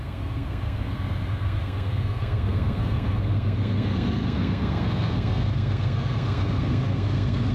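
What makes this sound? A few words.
freight train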